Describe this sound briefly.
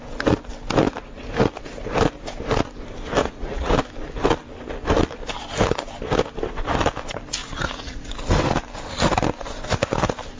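Close-up chewing of crushed ice.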